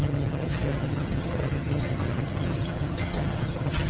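Horse's hooves on soft arena dirt: scattered, uneven thuds and scuffs as a reining horse steps and pivots into a turn, over a steady low rumble.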